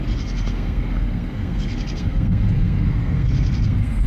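A katydid calling: a short raspy phrase of quick pulses, repeated evenly three times about every second and a half, over a steady low rumble.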